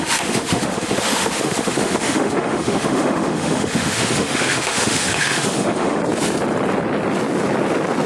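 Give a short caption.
Wind buffeting the microphone over the steady rush of water along the hull of a Pearson 36 sailboat under sail, with frequent short crackles from the gusts.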